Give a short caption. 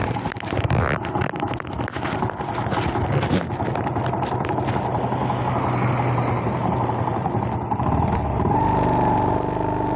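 Engine of the vehicle carrying the camera, pulling away and accelerating.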